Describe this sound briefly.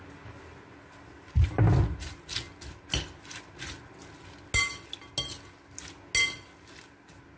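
A metal fork clinking against a porcelain bowl while mixing shredded cabbage with beaten egg: a dozen or so irregular, sharp clinks, each with a short ring.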